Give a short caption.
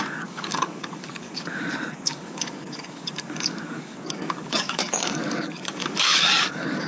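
Small pieces of metal scrap, electrical receptacles and screws, clinking and clattering irregularly as they are handled and sorted by hand.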